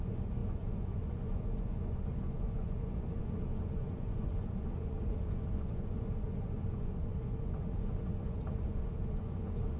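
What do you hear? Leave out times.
Semi truck driving at a steady cruise: a constant low engine drone and road rumble with a faint steady hum above it, unchanging throughout.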